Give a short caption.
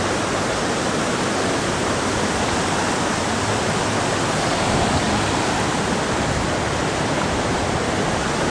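Rushing floodwater from an overflowing river, a steady, even rush of flowing water.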